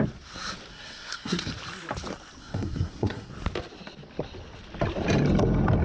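Knocks and thumps against a small boat's hull, scattered every half second or so. About five seconds in, a louder, steady mechanical whirr starts.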